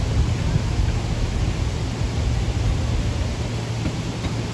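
Steady rushing background noise with a low rumble, even throughout and without distinct events.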